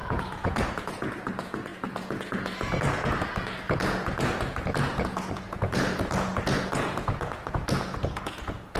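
Tap shoes striking a stage floor in a fast tap-dance sequence: sharp, crisp taps in quick rhythmic clusters, several a second.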